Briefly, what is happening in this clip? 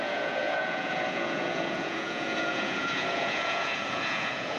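Airbus A330 twin-jet taking off on a wet runway at take-off thrust: a loud, steady jet roar with faint engine tones in it, as the aircraft lifts off and climbs.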